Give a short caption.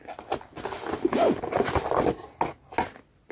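A cardboard gift box being opened by hand: irregular rustling of card and packing.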